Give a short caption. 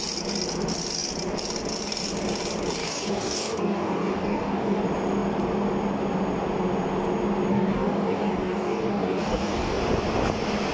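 Steady machinery drone with a constant low hum, typical of a ship's engine room with diesel engines or generators running.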